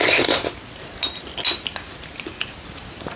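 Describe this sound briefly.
A person eating rice and soybean stew.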